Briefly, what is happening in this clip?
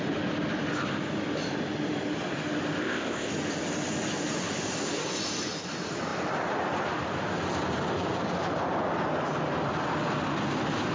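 Covered hopper cars of a long potash freight train rolling steadily past: wheels clattering over the rail joints, with a high-pitched wheel squeal coming and going.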